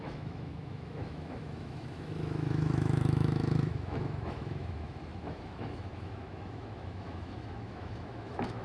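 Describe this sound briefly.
A KTM-5 tram runs by with a steady low rumble and a few sharp clicks and knocks from its wheels on the rails.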